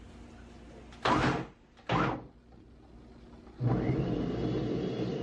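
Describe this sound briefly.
Countertop blender chopping rock-hard stale bread into crumbs: two short pulses.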